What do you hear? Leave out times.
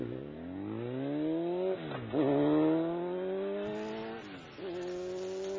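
A vehicle engine accelerating through the gears.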